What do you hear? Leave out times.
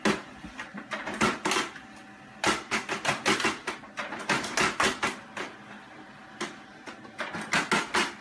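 An office printer running with a steady faint whine, under repeated quick bursts of clicking and paper rattling as a cat swats at the sheets in its output tray.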